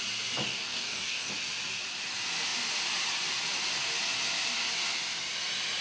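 Salon hair steamer hissing steadily, steam blowing from its handheld nozzle over the whole head of hair as a pre-treatment step.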